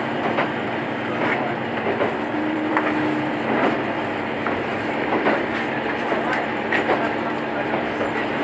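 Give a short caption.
Diesel railcar of the Echigo Tokimeki 'Setsugekka' resort train running at speed, heard from inside: a steady engine and running hum with scattered clicks of the wheels over the rail.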